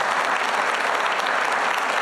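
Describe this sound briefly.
Large audience applauding: many hands clapping in a steady, even stream.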